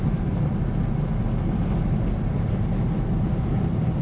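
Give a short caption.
Steady road noise inside a car's cabin at highway speed, a constant low rumble of tyres and engine.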